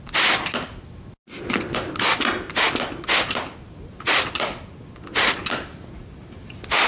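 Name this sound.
spray bottle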